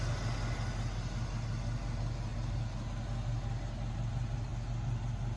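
Chevrolet K10 pickup's engine idling steadily with an even low hum.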